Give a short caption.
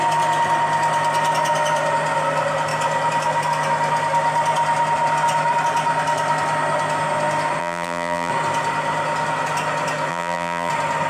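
Stepper motors driving a CNC router's axes along ball screws at a steady traverse speed, giving a continuous high whine over a low hum.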